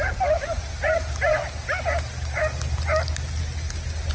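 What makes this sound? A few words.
dog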